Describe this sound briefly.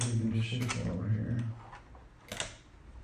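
Scattered clicks and knocks of plastic and metal parts as an Apple Extended Keyboard II is handled with its keycaps off.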